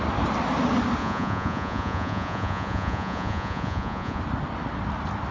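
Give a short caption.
Road traffic.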